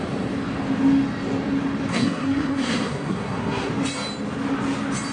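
Freight cars of a manifest train rolling past on steel rails, a steady low drone with a constant hum. From about one and a half seconds in, short high-pitched wheel squeals come roughly once a second, four times.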